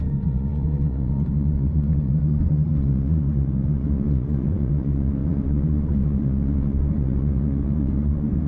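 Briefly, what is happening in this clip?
Airbus A320 jet engines spooling up to takeoff thrust, heard from inside the cabin over the wing.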